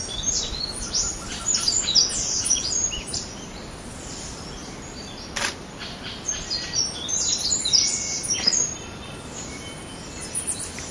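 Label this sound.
bird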